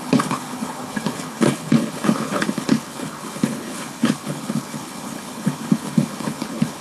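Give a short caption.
Hands rolling and pressing play dough flat on a wooden tabletop: irregular soft thumps and pats, with a few sharper taps among them.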